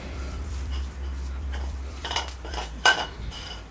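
A few short, sharp clinks with a brief ringing tone, bunched in the second half, over a low steady hum.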